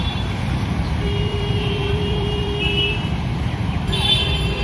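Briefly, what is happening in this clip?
Dense two-wheeler and auto-rickshaw traffic moving off across a railway level crossing as the barrier lifts.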